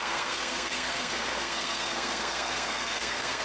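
Water splashing steadily as a swimmer kicks and strokes on his back in an indoor pool, with a few soft surges, over the pool hall's constant background hiss.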